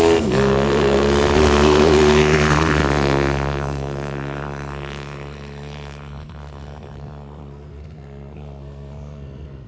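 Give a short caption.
A small motorcycle engine revving.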